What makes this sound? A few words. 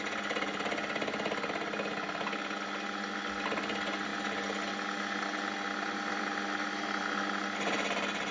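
lathe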